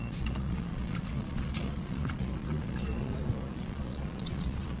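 A handful of light, scattered clicks and taps as a robot's main circuit board is worked loose from its plastic body shell by hand. The clicks sit over a steady low hum.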